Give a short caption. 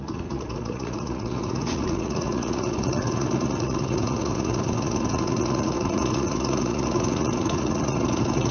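Miniature brass model steam engine with a double-acting cylinder and rotary valve, running steadily on steam from a small glass boiler.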